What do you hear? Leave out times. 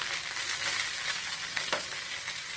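Instant noodles with egg and vegetables sizzling in a nonstick frying pan, with short clicks and scrapes of a metal fork against the pan as they are stirred.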